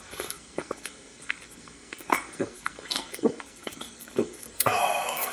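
A person gulping a drink from a glass close to the microphone: a string of short swallows, about two a second, followed by a louder breathy exhale near the end.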